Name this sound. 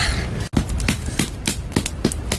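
wood cracking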